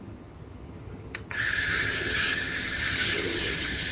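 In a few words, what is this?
rotary tool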